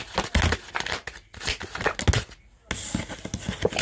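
Tarot cards being shuffled and handled: a run of quick card clicks and flicks for the first couple of seconds, then a brief pause and a soft rustle near the end as a card is drawn.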